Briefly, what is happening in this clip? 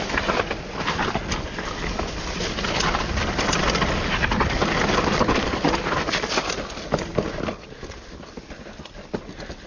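Mountain bike descending a dirt forest singletrack: continuous tyre rumble over dirt and leaves, with frequent knocks and rattles from the bike over bumps and wind buffeting the microphone.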